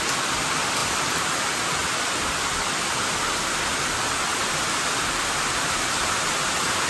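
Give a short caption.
Steady rain coming down, heard from inside a workshop as a constant, even hiss.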